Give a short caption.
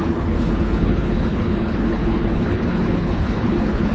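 Steady city street noise: a continuous low engine-like hum over a wash of traffic sound.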